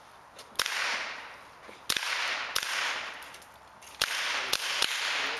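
Rifle shots fired at an uneven pace: four loud cracks with a couple of fainter ones between them. Each loud shot is followed by a long echo that fades over about a second.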